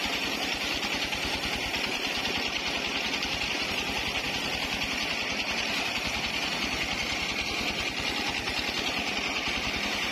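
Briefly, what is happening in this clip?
Portable bandsaw sawmill running steadily, its blade sawing lengthwise through a waru log, a continuous even-level machine noise with no pauses.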